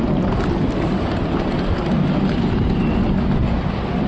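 Steady low rumble and rushing noise of a moving vehicle, with no distinct events.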